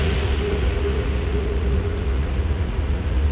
Lithuania, Utena, strange industrial sound
biking through the forest Ive heard this industrial sound
5 November, 15:30